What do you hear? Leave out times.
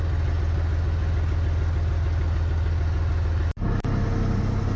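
Massey Ferguson 254S tractor engine running steadily, heard from inside the cab.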